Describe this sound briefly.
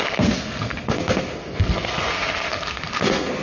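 Fireworks display: aerial shells bursting with about eight sharp bangs at irregular intervals, some in quick pairs, over a steady hiss between them.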